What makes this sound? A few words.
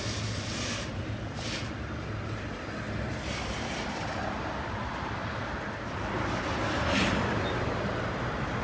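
freight train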